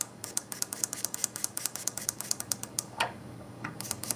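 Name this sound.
servo motor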